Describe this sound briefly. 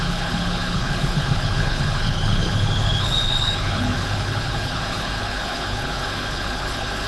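Steady mechanical background hum and hiss with a few fixed whining tones.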